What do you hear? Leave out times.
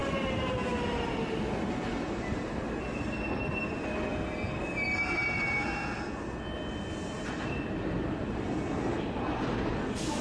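Kintetsu 1026-series electric train arriving and braking to a stop.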